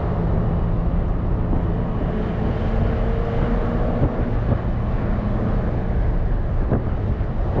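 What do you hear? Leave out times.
Nissan 370Z roadster's 3.7-litre V6 running under way with the top down, heard from the cabin with wind and road noise. The engine note climbs gently a few times as the car accelerates.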